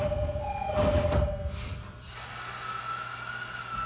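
JR 209 series train at a station stop: the two-tone door chime sounds its last notes, then the doors slide shut with a burst of noise about a second in. A faint electric whine then follows, rising slightly in pitch, over a low hum.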